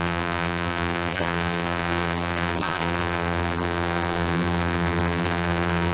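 Steady low background hum with two light clicks, about a second and a half apart.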